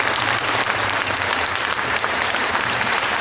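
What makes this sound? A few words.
applause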